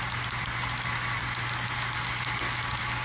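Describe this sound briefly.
Model freight cars rolling past on layout track: a dense, irregular patter of small clicks from the wheels on the rails over a steady hum.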